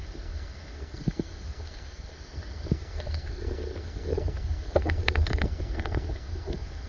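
Muffled underwater sound recorded on a camera below the surface: a faint low rumble with scattered clicks and ticks, busiest about four and a half to five and a half seconds in.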